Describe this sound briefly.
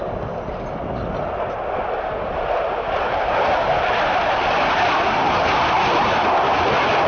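An F-16V fighter's jet engine on a low approach.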